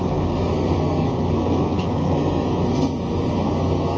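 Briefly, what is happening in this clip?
Steady mechanical hum and fan-like rush from a MARC bilevel commuter coach standing at the platform, its on-board equipment running while stopped.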